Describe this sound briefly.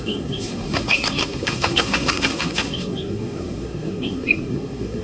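Baby chick giving soft, short peeps scattered throughout, over a steady low hum.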